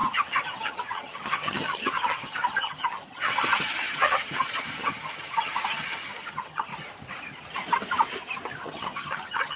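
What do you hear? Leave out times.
A large flock of white broiler chickens clucking and calling continuously, many short overlapping calls with a few sharp clicks among them.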